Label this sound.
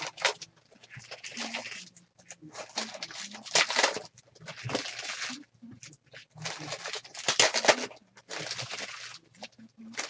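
card pack wrapper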